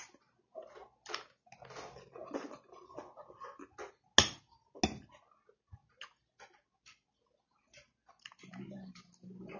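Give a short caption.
A person eating: a spoon and fork clinking and scraping on a plate between bouts of chewing.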